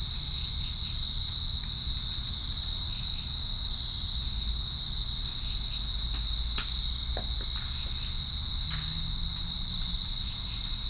Coram, NY, USA - Acorns falling during a "mast year"
Recorded with MM Audio BSM-9 omnidirectional lavs, this captures the sounds of acorns falling from Large Oak trees during a record year for volume. They can be heard thudding the ground and bouncing off of various surfaces in this suburban neighborhood on a quiet, still night.
20 October 2016